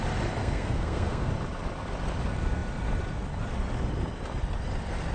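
Bajaj Pulsar motorcycle riding over a rough dirt and gravel track: the engine and the ride make a steady, loud low rumble throughout.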